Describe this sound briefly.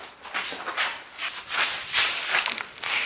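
Feet scuffling and scraping on a gritty concrete floor as two men grapple over a bag, with irregular shuffles and light knocks.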